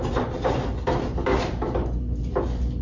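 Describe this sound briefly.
A spatula scraping and tapping against a metal baking sheet as baked cookies are lifted off it.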